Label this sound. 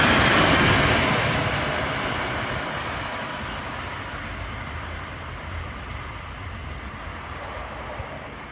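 train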